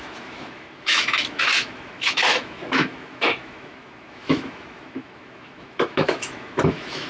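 Handling of cleaning things at a bathroom sink: a series of short rustles, clicks and knocks. The loudest is a sharp knock about three seconds in, and a second cluster comes near the end.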